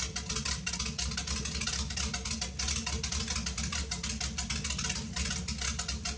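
A 1994 Scarab's MerCruiser 350 Mag V8 idling steadily while it warms up, run out of the water on the trailer with a garden hose supplying cooling water to the sterndrive.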